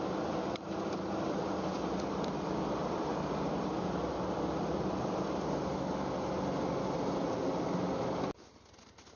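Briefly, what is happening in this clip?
A vehicle engine runs steadily from on board while riding, with small changes in speed.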